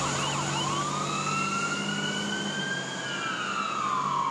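Fire truck siren running its fast yelp, which gives way about a second in to a slow wail that rises and then falls away, over the truck's engine running.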